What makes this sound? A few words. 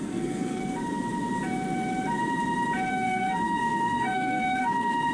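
ambulance siren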